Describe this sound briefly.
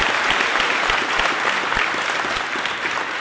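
Audience applauding.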